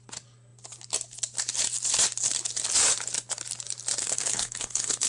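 Foil wrapper of a 2014-15 Upper Deck Artifacts hockey card pack being torn open and crinkled by hand. It is a dense crackling that starts about half a second in and stops near the end, over a faint steady low hum.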